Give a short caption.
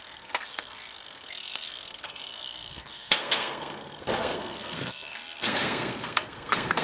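BMX bike rolling on concrete: tyre noise on the rough surface, with repeated knocks and clatters as the wheels land and the bike's parts rattle.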